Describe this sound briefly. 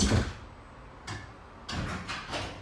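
Tatra tram's traction motors whining down in pitch as it brakes to a stop.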